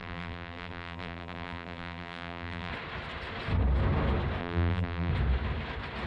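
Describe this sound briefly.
Steady heavy rain.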